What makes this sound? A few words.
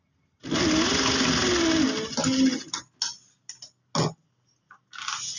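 sewing machine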